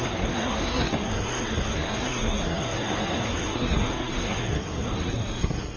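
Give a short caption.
Whitewater rapid rushing steadily and loudly around a kayak, heard up close from a camera on the boat as it runs the drop.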